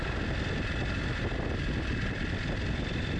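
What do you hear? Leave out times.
KTM 890 Adventure's parallel-twin engine running steadily at low road speed, under a heavy rumble of wind on the helmet microphone.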